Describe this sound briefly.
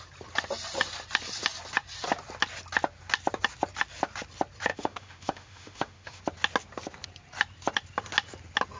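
Kitchen knife slicing banana flower on a thick wooden chopping board.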